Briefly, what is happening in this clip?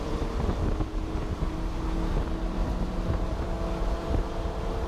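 Race car engine running hard on track, its pitch climbing and dropping repeatedly with throttle and gear changes, over steady wind and road noise.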